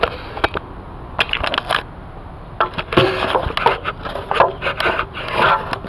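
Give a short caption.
Handling noise of a camera being moved and repositioned: an irregular run of clicks, knocks and scrapes.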